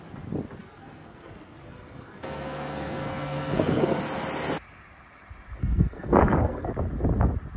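Outdoor background sound that changes abruptly twice between shots, then gusts of wind rumbling on the microphone in the last couple of seconds.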